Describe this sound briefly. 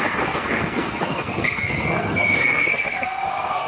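Electric go-karts racing on an indoor track: several motors whining, their pitch rising and falling as they speed up and slow through the corners, with repeated tire squeals.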